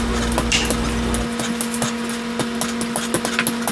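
Wooden rolling pin rolling out puff pastry dough on a floured table, with scattered light knocks and clicks of the pin and handles, over a steady low hum.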